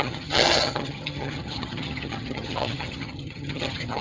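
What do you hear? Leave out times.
A litter of puppies eating together from a shared metal pan: many rapid wet chewing, slurping and lapping smacks overlapping.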